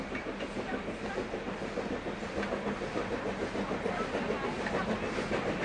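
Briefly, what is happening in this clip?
Steam locomotive, a BR Standard Class 4MT 2-6-0, working along the line with a steady rhythm of exhaust beats. The sound grows steadily louder as it approaches.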